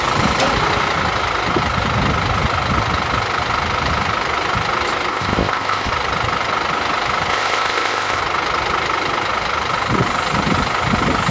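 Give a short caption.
Scania P270's five-cylinder diesel engine idling steadily while the HIAB loader crane's boom is lowered and extended, with a steady high whine over it and irregular low rumbles.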